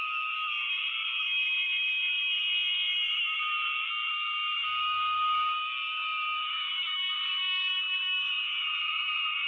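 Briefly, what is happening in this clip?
Audio feedback from nested phone screen recordings playing back into each other, heard as a loud, steady, high-pitched squeal. It is a mix of held tones that waver slightly, like a howling alarm.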